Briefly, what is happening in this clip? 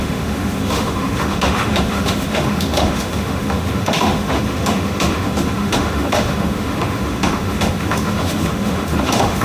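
Ceiling fan running.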